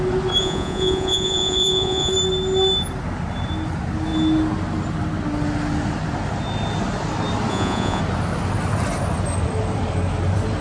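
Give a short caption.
Heavy semi trucks and road traffic passing, a steady low diesel engine rumble with tyre and road noise.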